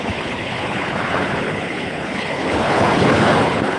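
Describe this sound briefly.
Sea surf breaking on a pebble beach.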